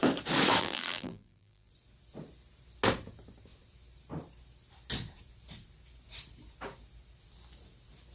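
Cordless driver running in short bursts for about the first second, backing screws out of a Mikuni carburetor. A sharp clack about three seconds in as the tool is set down on the bench, then light clicks and taps of small carburetor parts being handled.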